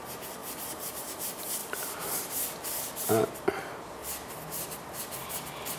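A bristle paintbrush scrubbing paint onto a canvas on an easel, in a quick run of short rubbing strokes.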